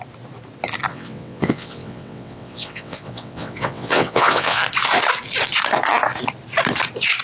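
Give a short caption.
Latex twisting balloon (a small 160) being handled and stretched in the fingers.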